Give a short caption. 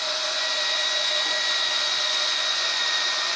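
Gyro flywheel motor in the wheel of a SkyRC 1/4 scale RC motorbike running fast with a steady whine, which the owner puts down to its controller driving it flat out.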